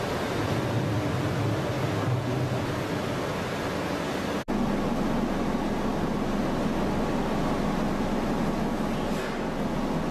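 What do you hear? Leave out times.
Steady loud rushing noise of a running cook-quench-chill machine for pasta, with a faint low hum underneath.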